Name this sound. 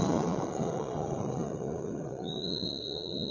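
train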